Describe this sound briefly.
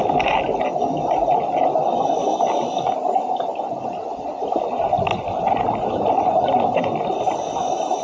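Muffled underwater rushing picked up through a camera housing.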